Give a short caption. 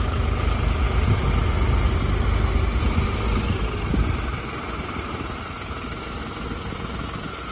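Diesel tractor engines running steadily with a deep hum.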